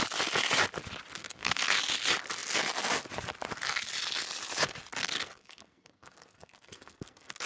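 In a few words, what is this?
velcro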